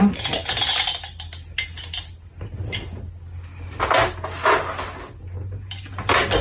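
Metal spray-gun parts clinking and clattering against each other and an aluminium foil tray as they are handled. The clatter comes in scattered bursts, with the loudest cluster near the end.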